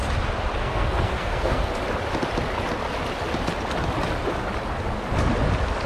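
Rushing, splashing water of a shallow river riffle around a kayak's bow, with wind buffeting the microphone. The low wind rumble grows louder about four and a half seconds in.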